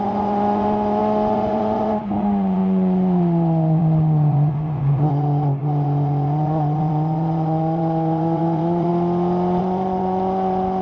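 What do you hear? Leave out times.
A racing Mini's engine heard from inside the car, accelerating hard on track.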